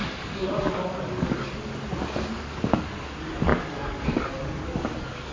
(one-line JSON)
{"title": "velbert, langenberg, donnerstrasse, gang durch altstadt", "description": "gang durch die altstadt von langenberg, mittags, kofsteinpflaster, enge gassen\nstarker an- und abstieg\nsoundmap nrw: social ambiences/ listen to the people - in & outdoor nearfield recordings", "latitude": "51.35", "longitude": "7.12", "altitude": "118", "timezone": "GMT+1"}